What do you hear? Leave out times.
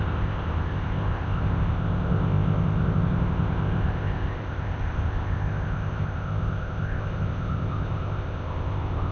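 Honda motorcycle engine running steadily under way, with wind and road noise, its note shifting a couple of times as the rider changes speed and gear.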